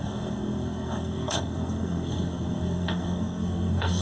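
Chalk on a chalkboard as a sum is written: a few short ticks of the chalk striking the board, the clearest about one and a half seconds in, over a low steady hum.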